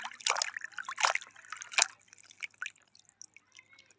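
A hand splashing in a shallow tub of water and lifting out a plastic toy elephant, with water dripping off it. The splashes are loudest in the first two seconds, then thin out to scattered drips.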